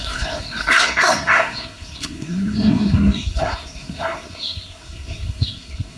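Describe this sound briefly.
A sheep bleats.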